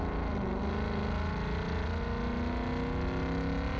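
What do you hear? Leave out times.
Ford Mustang GT's 5.0-litre V8 running through a Borla ATAK cat-back exhaust, heard through an action camera's own microphone while the car drives. The note holds steady at cruising revs for most of the time.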